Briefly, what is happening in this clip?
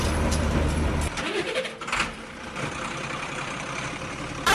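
Truck engine running steadily, with three loud horn blasts.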